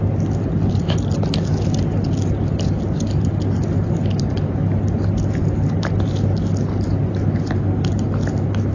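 Italian Greyhound puppy chewing a dog dental chew (etiquette gum), with irregular crunching clicks and mouth sounds over a steady low hum.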